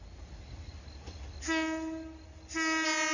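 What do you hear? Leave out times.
KiHa 47 diesel railcar running along the track, its engine drone mixed with wheel noise on the rails.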